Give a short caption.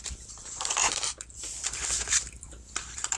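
Close-up chewing and mouth noises of someone eating McDonald's french fries, with crinkles from the paper fry carton being handled.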